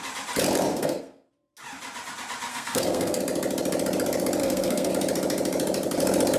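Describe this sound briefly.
Four-cylinder engine being cranked in a series of short bursts.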